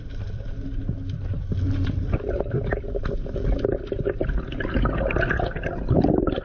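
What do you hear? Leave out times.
Underwater sound through an action camera's housing on a breath-hold spearfishing dive: low rumbling water noise with scattered clicks and ticks.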